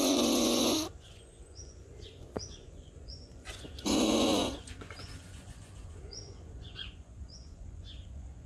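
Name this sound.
squirrel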